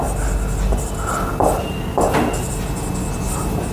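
Marker pen writing on a whiteboard: quiet scratchy strokes, with a couple of sharper ticks as the pen touches down, about one and a half and two seconds in.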